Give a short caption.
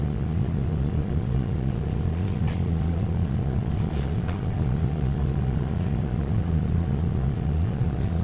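Steady low mechanical hum of kitchen machinery, such as a ventilation fan or refrigeration unit, running without change.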